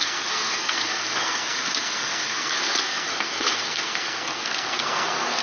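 Steady hiss of busy kitchen background noise, with scattered light clicks and clinks of utensils against steel pots.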